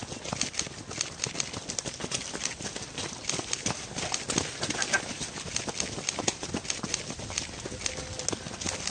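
Footfalls of many runners passing close by on a dirt trail: a dense, irregular patter of steps, several a second, with no steady rhythm.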